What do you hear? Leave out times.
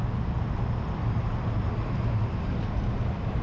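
Street traffic: a steady rumble of passing vehicles.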